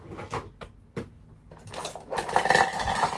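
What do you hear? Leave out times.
Small hard objects clinking, knocking and clattering as they are picked up and moved about, in scattered sharp clicks.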